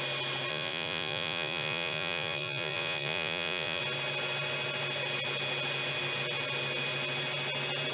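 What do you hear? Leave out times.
Corded electric hand drill running at steady speed, boring lengthwise through a small screw with a 2.5 mm bit.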